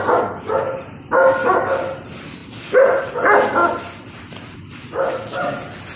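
Dogs barking repeatedly: about ten short barks, mostly in quick pairs, spaced a second or so apart.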